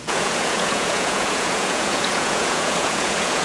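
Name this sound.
river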